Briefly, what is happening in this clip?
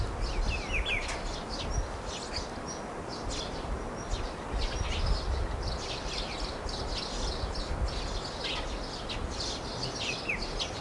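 Small birds chirping and twittering over a steady outdoor background, with many short, high calls in quick succession.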